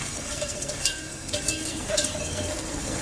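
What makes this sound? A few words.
animal bell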